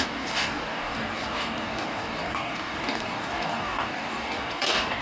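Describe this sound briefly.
Sharp metallic clicks and clinks of kitchen utensils against iron taiyaki molds, scattered one at a time.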